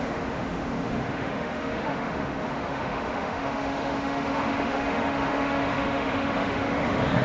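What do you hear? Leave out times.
A Boeing 737's CFM56 turbofan engines heard as the airliner flies low on approach to land with its gear down.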